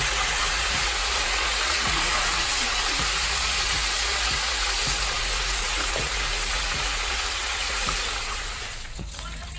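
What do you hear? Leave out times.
Snakehead fish steaks deep-frying in a wok of hot oil.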